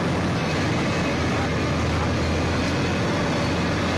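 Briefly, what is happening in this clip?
Diesel engine of a Shantui wheel loader running steadily as the machine pushes soil with its bucket and drives along a muddy track.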